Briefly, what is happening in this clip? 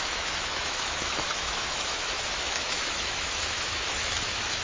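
Fine rain falling steadily on the surrounding trees and scrub, an even hiss with no breaks.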